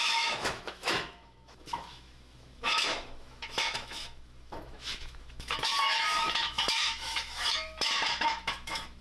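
Steel jack stands and a floor jack clanking and clinking as a go-kart is jacked up and set on stands: a run of irregular metallic knocks and rattles, some ringing briefly.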